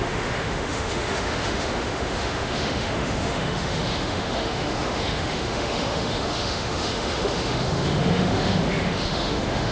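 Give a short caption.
City park ambience: a steady background of traffic and city noise, with small birds chirping and distant voices.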